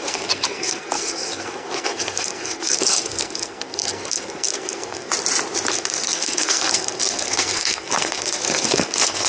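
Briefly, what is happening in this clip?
Plastic wrapping and cardboard packaging crinkling and rustling as a boxed car speaker is unpacked by hand, with dense irregular crackles throughout.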